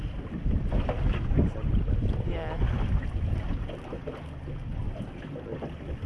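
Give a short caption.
Wind buffeting the microphone in uneven gusts, a loud low rumble, with scattered clicks and rattles from a wire-mesh crab pot being handled on the boat deck.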